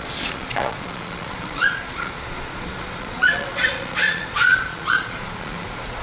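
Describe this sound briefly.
A dog whining: about a dozen short, high whimpers and yips, several falling in pitch.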